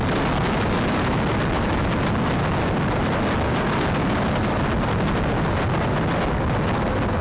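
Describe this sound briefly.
Loud, steady wind buffeting and road rumble on a camera riding low on a moving Gtech Z9 electric scooter.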